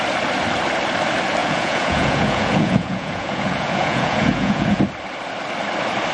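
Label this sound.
waterfall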